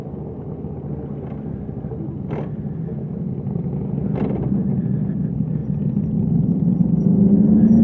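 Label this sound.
motorcycle engine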